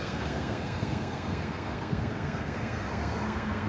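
Steady road traffic noise, with vehicles passing along the roadway.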